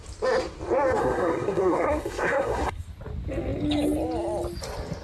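Newborn Weimaraner puppies squeaking and whimpering while nursing: a run of short wavering cries, then one longer, steadier whine about two-thirds of the way through.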